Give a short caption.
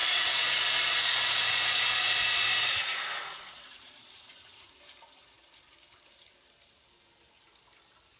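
Earthquake 5-ton electric log splitter running.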